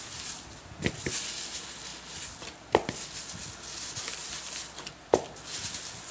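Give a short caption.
Plastic food packets being handled and shifted, rustling and crinkling in uneven bursts, with a few single sharp knocks later on as things are set down.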